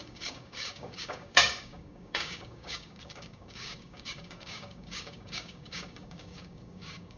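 Flexible endoscope cleaning brush fed into a gastroscope's suction channel in short pushing strokes, its wire shaft rubbing and scraping at the port about three times a second, with a sharp click about one and a half seconds in. This is the manual brushing of the channels during cleaning.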